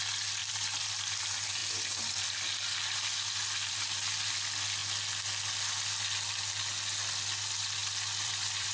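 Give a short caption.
Flour-breaded chicken pieces deep-frying in hot oil in a small saucepan: a steady sizzle, with a low steady hum underneath.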